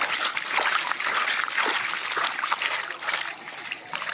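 Hands swishing and rubbing cabbage leaves and leafy greens in a steel basin of water, with continuous irregular splashing and sloshing as the vegetables are washed.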